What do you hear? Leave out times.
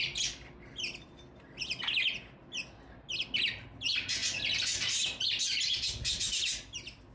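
A pair of budgerigars chattering and chirping in short bursts.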